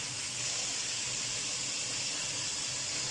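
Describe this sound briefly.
Whole flying fish in a vinegar-and-garlic marinade frying in a pan of oil: a steady sizzling hiss that slowly fades a little.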